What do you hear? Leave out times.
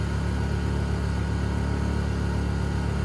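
Small Tohatsu tiller outboard motor running steadily at cruising speed, pushing a 12-foot aluminium boat along.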